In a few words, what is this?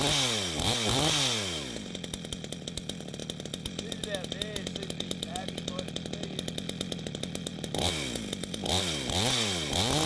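chainsaw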